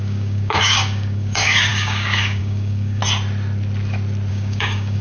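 Metal spoon scraping and stirring crumbly kete filling of flour roasting in butter in a stainless steel pan, in four separate strokes, the second the longest.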